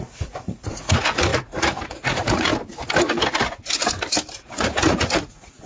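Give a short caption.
Irregular clicking, tapping and rustling as hands fit a liquid cooler's radiator and fan into a PC case, plastic and metal parts knocking together.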